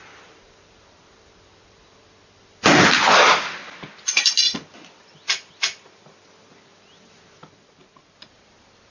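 A shot from a Pedersoli Whitworth .451 muzzle-loading percussion rifle loaded with black powder: a single loud report about three seconds in that rings out for about a second. About a second later comes a rattling run of sharp cracks, then two more single sharp cracks, and after that only faint ticks.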